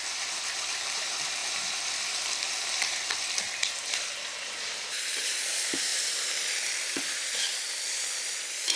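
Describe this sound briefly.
Lamb, onions and carrots sizzling in a kazan as the freshly added spices are stirred in.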